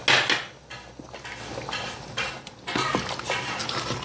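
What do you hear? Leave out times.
Tamarind water poured from a bowl into a pot of simmering curry, with light clinks of bowl and ladle against the metal pot.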